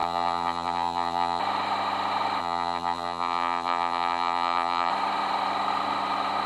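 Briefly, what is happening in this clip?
Mini lathe running under a semi-finishing cut on a metal bar with a DCGT070204-AK carbide insert: a steady whine of motor and gears.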